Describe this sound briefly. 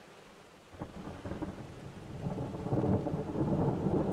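Thunder.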